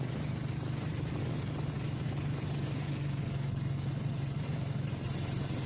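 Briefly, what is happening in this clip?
Motorcycle engine running at a steady cruise under way, droning evenly, over a constant rush of wind and road noise.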